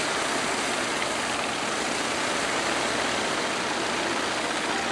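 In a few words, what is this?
surf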